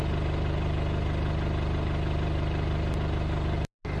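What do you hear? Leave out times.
Car engine idling at about 1,000 rpm with the car standing still, heard from inside the cabin as a steady low hum.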